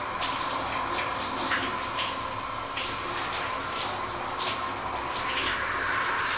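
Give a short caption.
Shower running: a steady spray of water, with many small splashes and spatters breaking through and a faint steady tone under it.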